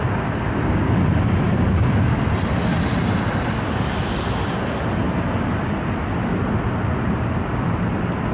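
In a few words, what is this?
traffic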